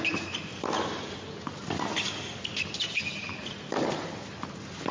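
A tennis rally on a hard court: about five sharp racket strikes on the ball, one to two seconds apart, with brief high shoe squeaks on the court surface between them.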